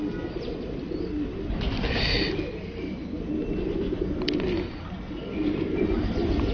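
Domestic pigeons cooing faintly in low, repeated coos, with a brief rustle about one and a half seconds in.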